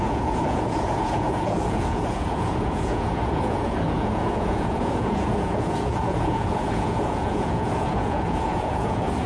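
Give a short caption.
Inside the motor car of an SMRT Kawasaki C151 metro train running at a steady speed: a dense rumble of wheels and running gear with a steady high motor hum.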